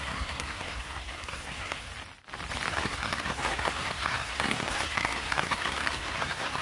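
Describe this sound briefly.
Light rain pattering steadily, a dense scatter of small drop ticks over a soft hiss.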